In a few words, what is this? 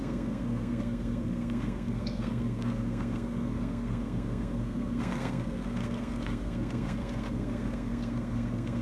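hum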